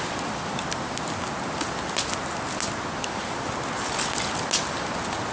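Wood campfire crackling: a faint steady hiss broken by scattered sharp pops, the loudest about three quarters of the way through.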